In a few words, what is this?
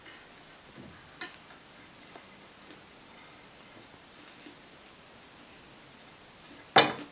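cutlery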